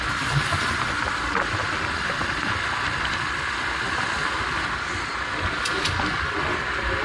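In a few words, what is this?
wind noise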